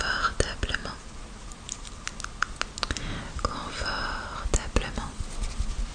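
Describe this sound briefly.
Soft whispering close to a microphone, in short phrases, with many short clicks between them.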